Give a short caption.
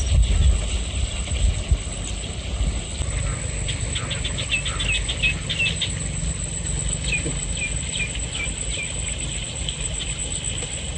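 Outdoor waterside ambience: a steady high-pitched insect drone, with a few quick series of bird chirps over a low rumble.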